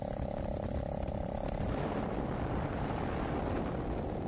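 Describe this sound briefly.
Cruiser motorcycle engine running steadily while riding along at road speed, with heavy wind noise rushing over the microphone.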